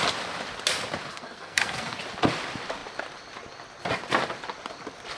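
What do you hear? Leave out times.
Dry dead branches cracking and snapping as they are broken off for firewood: a long run of irregular sharp cracks, some in quick clusters, with rustling of leaves and brush between them.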